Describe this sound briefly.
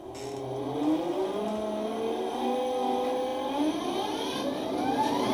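Kato Sound Box playing a recorded MP36PH diesel locomotive sound through its speaker.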